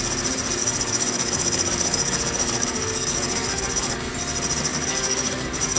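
Steady high-pitched insect chirring, with a brief break about four seconds in, over the fine rasp of a fret saw cutting a steel karambit blank held in a vise.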